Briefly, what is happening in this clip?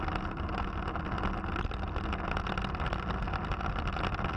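Motorcycle engine running steadily at cruising speed, mixed with wind and road rush.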